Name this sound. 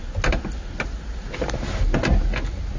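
power ratchet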